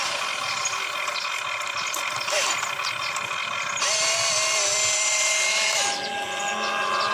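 The electric motors of a radio-controlled toy excavator whine as it digs, with a few small clicks and scrapes. For about two seconds past the middle a louder steady whine holds one pitch as the upper body swings round and raises the boom toward the dump truck, then cuts off abruptly.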